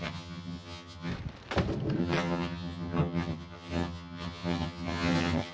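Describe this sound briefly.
Sheets of plywood knocking, thudding and scraping as they are pried up, lifted and stood on edge, with repeated sharp wooden knocks throughout.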